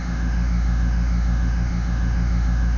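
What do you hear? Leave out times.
Fortress 1-gallon ultra quiet oil-free air compressor running continuously with a steady, fast-pulsing hum while air is drawn off the whole time.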